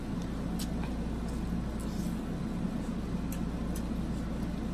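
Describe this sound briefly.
Close-miked eating of crab meat.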